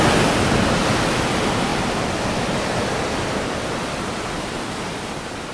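A rushing, surf-like noise with no tone in it, loudest at the start and slowly fading away.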